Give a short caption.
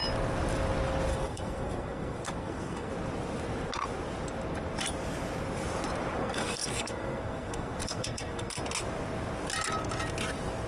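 Scattered clinks, taps and scrapes of a metal camping cook pot and stove parts being unpacked and handled.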